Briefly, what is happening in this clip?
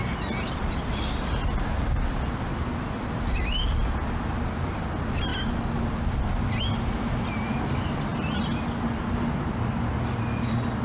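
Light rain falling steadily, with birds calling in short chirps now and then over it. A low rumble of distant thunder sits underneath and swells a few times.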